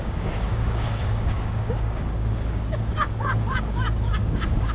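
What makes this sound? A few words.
splash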